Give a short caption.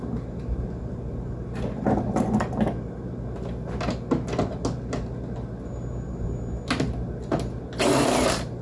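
Dehumidifier parts being handled and pulled apart: scattered clicks and knocks.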